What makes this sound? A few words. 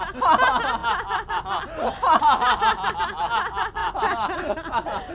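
laughter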